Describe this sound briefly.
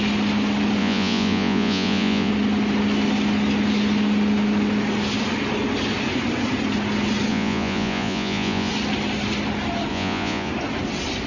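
Matchstick factory machines running steadily: a loud mechanical clatter and rattle.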